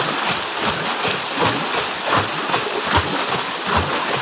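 Water-powered traditional rice-pounding mill (dhenki) running on stream water: a steady rush and splash of flowing water with a low knock repeating at an even pace, a little under a second apart, as the pounder works automatically.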